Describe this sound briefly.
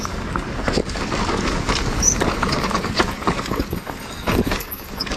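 Mountain bike riding down a rough dirt trail: a steady rumble from the tyres rolling over ground, with many sharp knocks and rattles as the bike hits stones and roots. The loudness rises and falls throughout.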